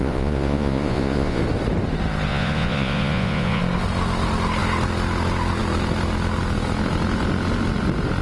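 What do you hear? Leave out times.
Briggs & Stratton World Formula single-cylinder four-stroke kart engine running hard, its revs rising and falling as the kart accelerates and slows through the course.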